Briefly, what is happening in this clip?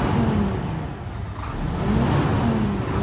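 Scania 420 hp Super 13-litre inline-six diesel truck engine running and being revved a few times, its roar rising and falling in pitch.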